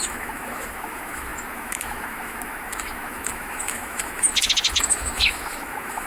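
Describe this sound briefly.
Small birds chirping faintly in short, high calls scattered through.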